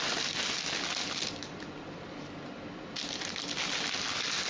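Black plastic bag crinkling and rustling as hands unwrap a package, with a short lull in the middle.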